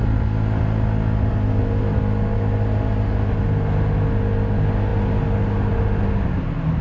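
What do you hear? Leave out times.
Yamaha SMax scooter's 155 cc single-cylinder engine running at a steady cruise.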